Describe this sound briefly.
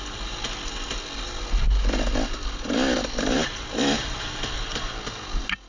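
KTM 250 XC two-stroke dirt bike engine revving up and down hard as the bike is ridden over a very rough woods trail, with knocks and clatter from the bike.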